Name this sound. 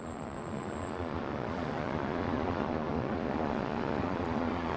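traffic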